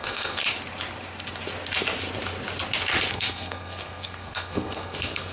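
Thin duo-colour kami origami paper crackling and rustling under the fingers as it is folded and creased by hand, in irregular short crackles, the loudest a little past two and a half seconds in.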